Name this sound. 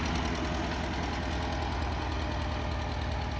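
tractor engine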